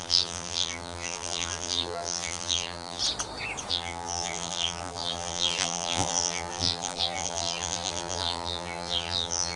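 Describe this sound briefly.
Birds chirping.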